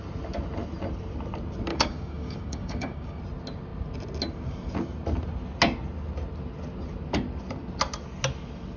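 Hex key working the clamp bolts of a Supco piercing valve on a copper refrigerator line: scattered sharp metallic clicks and ticks over a low steady hum.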